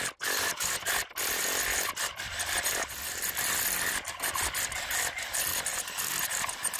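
Corded electric demolition hammer chiselling up a concrete well surround, hammering steadily with two short breaks in the first second and a half.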